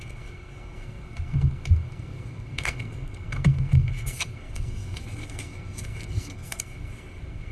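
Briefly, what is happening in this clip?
Trading cards and their packaging being handled: scattered sharp clicks and taps.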